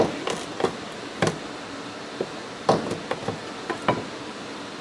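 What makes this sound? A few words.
prying stick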